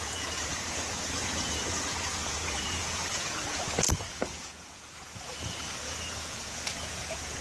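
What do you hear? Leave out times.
Shallow creek water trickling steadily over rocks and stone slabs.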